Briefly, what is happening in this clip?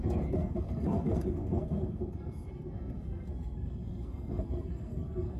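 Passenger train in motion heard from inside the carriage: a steady rumble of the wheels on the track with an even hum.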